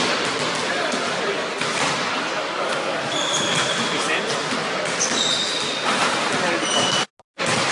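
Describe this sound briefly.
Basketballs bouncing on a hardwood gym floor, a run of sharp thuds that ring out in a large, echoing gym, with voices talking in the background.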